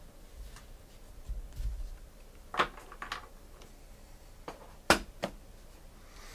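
Trading cards and their packaging handled at the table: soft low thumps, then two pairs of sharp clicks, about three and about five seconds in.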